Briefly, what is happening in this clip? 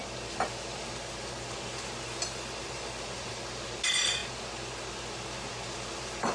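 Kitchen clatter at the stove: a few light clicks.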